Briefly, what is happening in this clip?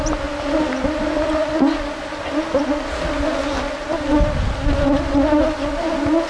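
A swarm of mosquitoes buzzing close around a face, a steady whining hum with a rising and falling drone.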